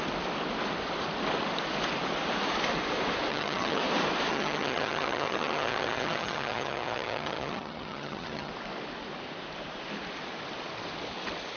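Fast, muddy floodwater of a small creek rushing over riffles and around logjams, heard from a paddleboard riding down it. A steady, loud rush that eases a little about seven and a half seconds in.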